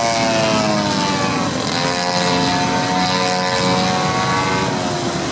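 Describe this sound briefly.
Mintor 50cc two-stroke gas engine and propeller of a large radio-controlled aerobatic plane (SDS Hobby Slick540) in flight. Its pitch climbs and drops several times through the aerobatic routine.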